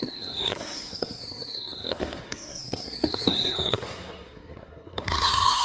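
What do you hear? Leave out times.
Magnus Midnight Howling 500-gram fireworks cake firing.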